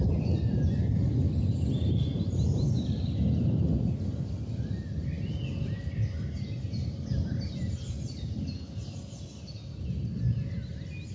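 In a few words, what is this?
birds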